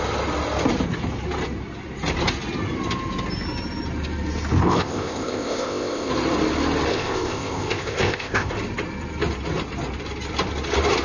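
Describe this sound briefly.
Refuse truck engine running steadily, with repeated sharp knocks and bangs and a few brief whines.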